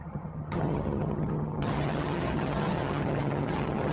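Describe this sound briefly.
Heavy bombardment of a city: a continuous din of blasts and explosions.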